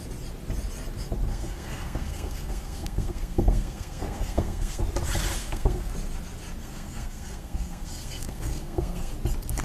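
Dry-erase marker writing on a whiteboard: short rubbing strokes and light taps, with one longer hissing stroke about five seconds in.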